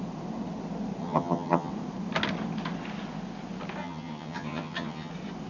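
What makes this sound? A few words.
aircraft cabin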